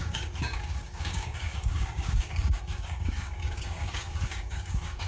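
Hand whisk beating eggs in a ceramic bowl: rapid, uneven tapping and scraping of the whisk wires against the bowl, with a sharper knock about halfway through.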